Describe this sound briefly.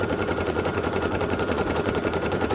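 Brother SE1900 embroidery machine stitching a design.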